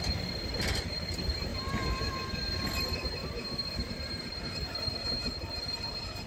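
Wheels of a passing heritage passenger train squealing on a curve: a steady high squeal with fainter lower tones over the rumble of the carriages rolling by. A single sharp click comes about a second in, and the main squeal fades near the end.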